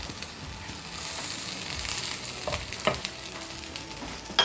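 Dahi kababs sizzling as they shallow-fry in oil on a nonstick tawa. The hiss swells from about a second in, and a few short knocks come in the second half, the sharpest near the end.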